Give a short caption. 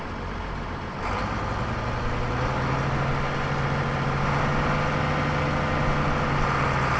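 International Harvester tractor's diesel engine idling.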